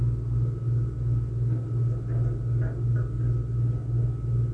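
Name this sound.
hum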